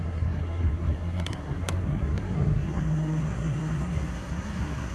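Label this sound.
car engine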